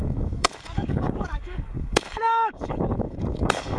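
Gunshots in a firefight: three sharp single shots about a second and a half apart, over a steady rumble of wind and movement on the microphone.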